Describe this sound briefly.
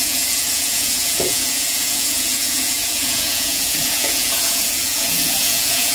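Sliced yellow cucumber stir-frying in a steaming pan, a steady hiss and sizzle as it is stirred with a wooden spoon.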